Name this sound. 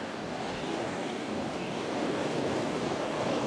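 ocean surf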